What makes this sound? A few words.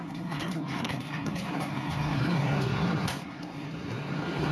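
dog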